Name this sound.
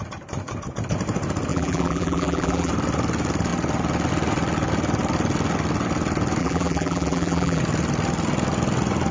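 boat engine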